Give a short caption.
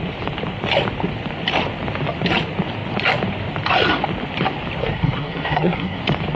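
Steady rain on flooded pavement.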